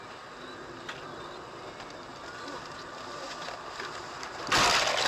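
Steady road and engine noise inside a moving car. About three-quarters of the way in, a sudden much louder rushing noise cuts in and stays loud.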